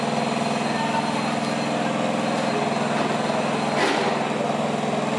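Garden tractor engine running steadily at a constant pitch while the tractor slowly pulls a weight sled. A brief sharp sound cuts in about four seconds in.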